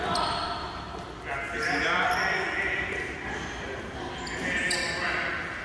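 Indistinct voices of players and coaches calling out across a large gym, echoing off the hall, with the general shuffle of a practice going on.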